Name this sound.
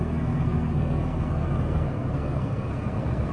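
backhoe loader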